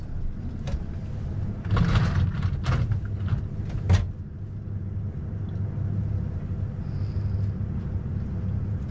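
Twin outboard motors running steadily at low speed, a low rumble, with a few sharp knocks on the boat, the loudest about four seconds in, and a short rustling burst about two seconds in.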